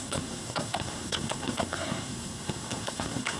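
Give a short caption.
Kissing noises made with the lips.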